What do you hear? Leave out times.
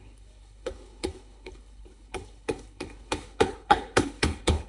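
Kitchen knife cutting a layered flatbread gratin in a stainless steel pan: a quick series of sharp taps as the blade knocks through to the pan.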